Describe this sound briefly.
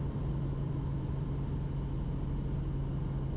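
Helicopter running steadily in flight or at hover: a constant engine and rotor drone with a strong low hum and a faint steady high whine.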